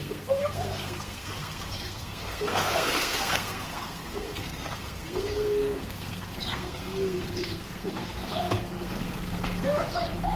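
Swimming-pool water splashing as children and a dog swim, over the steady trickle of a water jet arcing into the pool. A louder splash comes about three seconds in.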